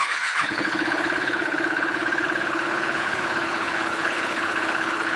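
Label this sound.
motorcycle engine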